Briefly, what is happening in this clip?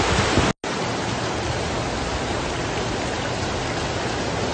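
Floodwater of a swollen river rushing and churning past buildings, a loud steady roar of water.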